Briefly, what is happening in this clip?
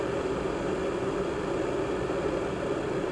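Electric water heater boiling water: a steady rumbling hiss.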